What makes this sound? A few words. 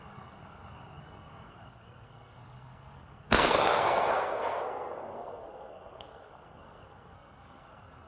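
pistol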